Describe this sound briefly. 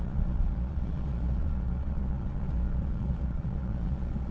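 Car driving on a wet road: a steady, even rumble of tyres and engine, heaviest in the low end, with no change in speed.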